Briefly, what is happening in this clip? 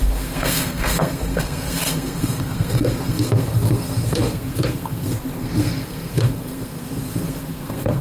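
Small metallic clicks, taps and light scraping as hand tools work the valve keepers loose from a compressed valve spring retainer on an LS400 aluminium cylinder head.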